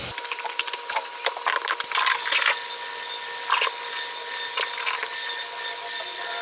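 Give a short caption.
Heat gun blowing.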